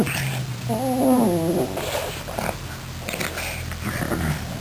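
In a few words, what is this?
dog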